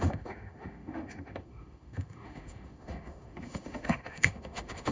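Light, irregular clicks and rattles of small metal tools being handled: tri-wing security screwdriver bits being picked out and fitted to a driver, with a sharper click at the very start.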